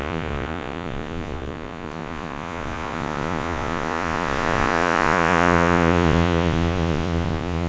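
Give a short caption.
Sea waves breaking against rocks along the beach.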